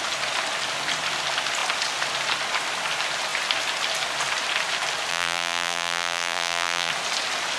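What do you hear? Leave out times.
Steady rain falling on leaves: an even hiss made up of countless drops, with many small, sharp individual drop hits scattered through it.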